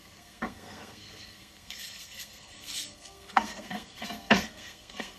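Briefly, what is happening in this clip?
Wooden spatula stirring and tossing seasoned vegetables in a coated frying pan.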